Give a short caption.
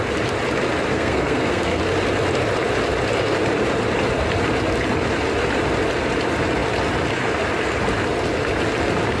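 Heavy rain falling steadily on a tin roof, with runoff pouring off the eaves.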